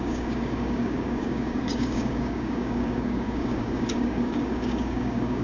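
Plastic joints and parts of a 52Toys BeastBox BB-38 Gunpowder transforming figure clicking softly as its legs are turned and folded by hand, with one sharper click about four seconds in. A steady low hum runs underneath.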